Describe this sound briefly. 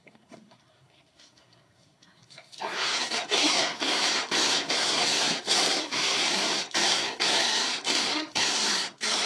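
Water jet from a hand-held spray nozzle hissing against a screen-printing screen as it washes out the emulsion to bring the stencil clear.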